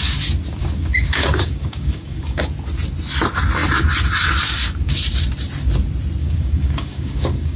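Paper rustling and rubbing as thick cardstock pages of a ring binder are turned and a recipe card is slid out of a paper pocket, with a longer sliding rustle around the middle.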